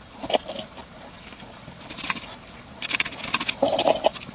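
A brush scrubbing the dusty circuit board of a graphics card: a few light clicks of handling at first, then quick scratchy brush strokes from about three seconds in.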